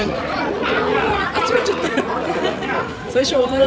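People talking, several voices chattering and overlapping.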